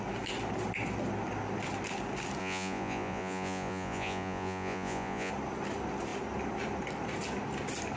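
Eating by hand: chewing, with scattered small mouth and finger clicks on the paper wrapping. Two sharper clicks come about half a second in and another near the end, over steady room noise.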